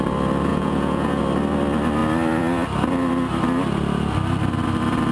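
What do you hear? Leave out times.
Motorcycle engine running under way at a steady pitch.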